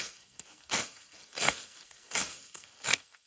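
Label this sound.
blade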